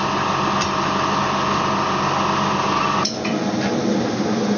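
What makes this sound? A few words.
hammer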